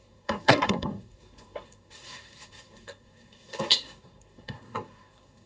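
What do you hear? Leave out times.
Chef's knife slicing green onion on a wooden cutting board: irregular taps of the blade on the board, with a few louder knocks, over a faint steady hum.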